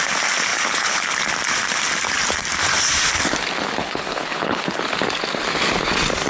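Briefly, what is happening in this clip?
Steady rain falling on wet leaf litter, with scattered sharp drop ticks.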